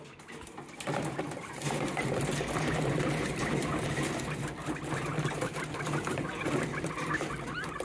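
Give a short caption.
A group of Coturnix quail crowding a feed dish and eating: rapid, dense pecking at the grain, with bird calls.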